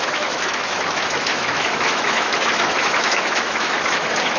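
Large audience of schoolchildren applauding: dense, steady clapping.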